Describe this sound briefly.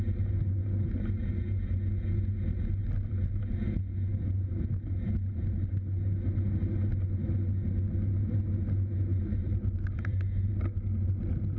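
Steady low rumble of wind and road noise from riding a cross bike.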